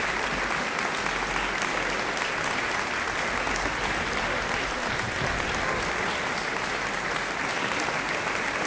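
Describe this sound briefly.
Concert audience applauding steadily at the close of an orchestral performance, a dense, even clapping that does not let up.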